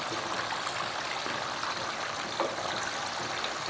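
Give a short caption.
Turmeric gravy with fish heads bubbling steadily in a wok on the boil, with a few light knocks and scrapes of a wooden spatula stirring it.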